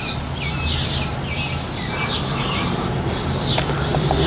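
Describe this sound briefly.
Canarm 56-inch industrial ceiling fan spinning up on high in reverse.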